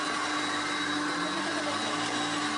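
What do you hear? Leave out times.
1978 Hoover Concept One upright vacuum cleaner running on carpet.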